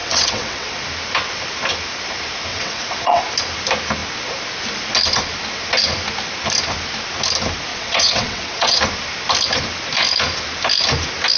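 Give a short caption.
Socket ratchet clicking as it turns a nut welded onto a seized, broken steel bolt.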